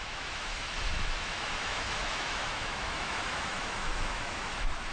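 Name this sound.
turkey call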